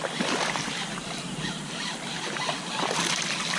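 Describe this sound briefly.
A hooked bass splashing and thrashing at the water's surface as it is reeled toward the bank, in a few short bursts.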